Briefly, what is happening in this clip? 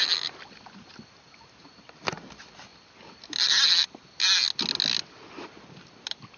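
Fishing reel buzzing in several short, loud bursts as a hooked wels catfish is played on the rod.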